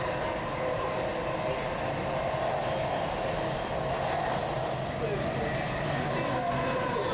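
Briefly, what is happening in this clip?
Dubai Metro train running, heard from inside the carriage: a steady low rumble with several constant whining tones over it.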